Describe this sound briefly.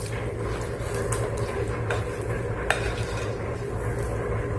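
Metal spoon scraping and clinking against a glass mixing bowl while a thick, wet casserole mixture is scooped out into a ceramic baking dish, with a handful of sharp clinks.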